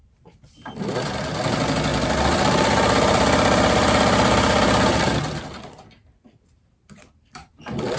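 Vintage black sewing machine running steadily for about five seconds as fabric strips are stitched, then slowing to a stop. After a few clicks of handling, it runs again briefly near the end.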